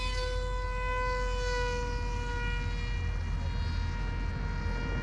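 Electric motor and propeller of a radio-controlled model airplane whining at high throttle: a steady high-pitched whine that sags slightly in pitch.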